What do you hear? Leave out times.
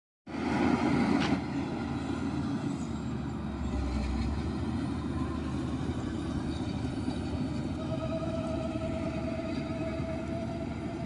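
Diesel engines of heavy earthmoving machinery, a dump truck and bulldozer, running steadily.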